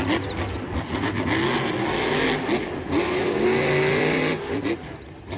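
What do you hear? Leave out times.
Engine revving sounds for a toy monster truck.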